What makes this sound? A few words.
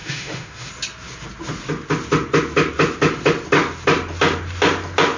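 stuffing fibre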